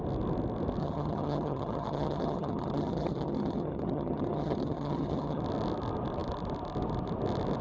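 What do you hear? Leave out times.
Steady wind rush on an action camera's microphone from a road bike descending at about 40–45 km/h, with a few light knocks.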